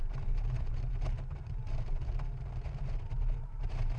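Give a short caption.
Honda Goldwing GL1800 motorcycle with its flat-six engine, riding steadily at road speed, heard as a heavy, even low rumble with wind noise on the microphone.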